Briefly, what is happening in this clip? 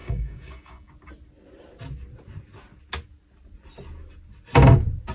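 Hinged doors of a white over-washing-machine cabinet being opened and shut by hand, giving a series of knocks and thuds.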